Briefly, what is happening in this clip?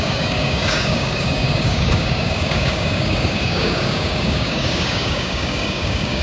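Farm tractor's diesel engine running steadily while its rear-mounted boom sprayer is spraying, with a steady hiss over the engine rumble.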